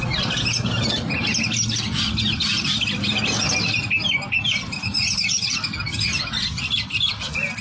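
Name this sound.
songbird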